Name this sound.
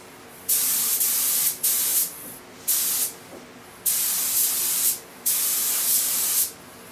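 spray gun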